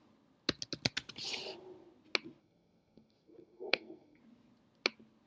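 Typing on a computer keyboard: a quick run of keystrokes about half a second in, then three single clicks spaced a second or more apart.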